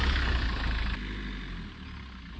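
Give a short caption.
Mahindra Scorpio SUV's diesel engine running close by, a low steady rumble.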